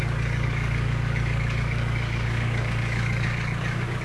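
Iveco Daily 35-8 van's diesel engine running steadily at low revs through its newly fabricated custom exhaust as the van creeps along.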